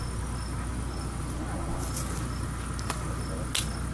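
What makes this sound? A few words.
cricket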